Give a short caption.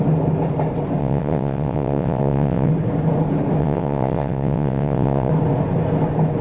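A 1950s Gotha two-axle tram running along its track, heard from inside the car: a steady rumble of wheels on rail with a droning hum.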